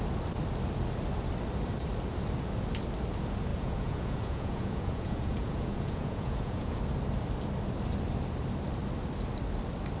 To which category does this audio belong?
Soundscapes > Nature